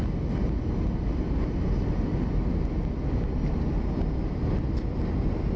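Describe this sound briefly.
Airbus A320 cabin noise on final approach, heard from a window seat beside the engine: the engine and rushing air make a steady low rumble with a faint hum running through it.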